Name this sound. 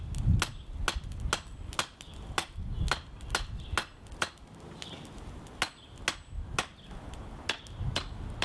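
hammer on anvil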